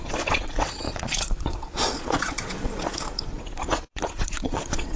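A person biting into and chewing food, a dense run of short clicking and crackling mouth sounds. The sound drops out for an instant about four seconds in.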